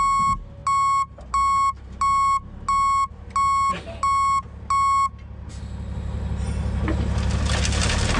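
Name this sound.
backup alarm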